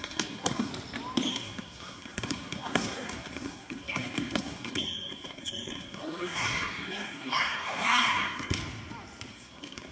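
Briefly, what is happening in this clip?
Children shouting to each other in a reverberant gym, with a soccer ball being kicked and bouncing on the hardwood floor. Short high squeaks of sneakers on the wood are heard throughout.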